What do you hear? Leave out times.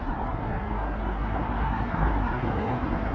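Road traffic going past on a town street: a steady rush of car engines and tyres that slowly grows louder as a vehicle approaches.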